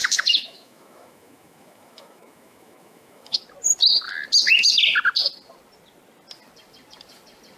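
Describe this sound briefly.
Small birds chirping and calling in short, high bursts.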